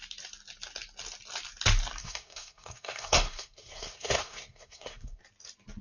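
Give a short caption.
Tearing and crinkling as a hanger box of sports cards is ripped open.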